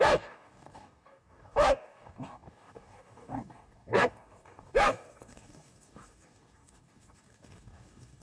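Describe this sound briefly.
Dogs barking in short, sharp bursts during rough chasing and wrestling play.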